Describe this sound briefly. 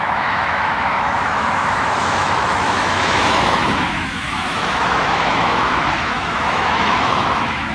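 John Deere 7830 tractor's six-cylinder diesel engine running steadily under load while ploughing.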